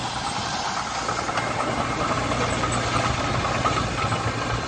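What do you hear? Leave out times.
Diesel dump truck approaching along a dirt road.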